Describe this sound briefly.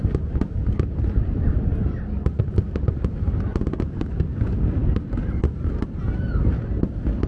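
Aerial fireworks display: a dense, unbroken stream of shell bursts and crackling, many reports overlapping.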